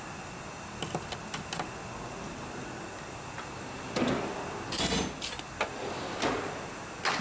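Steel drawers of a Snap-on tool chest sliding open and shut and clunking to a stop against their stops, after a few light metal clicks. The loudest clunks come about four and a half seconds in and again near the end.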